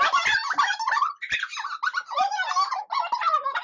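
Two women laughing loudly together, high-pitched and almost without pause.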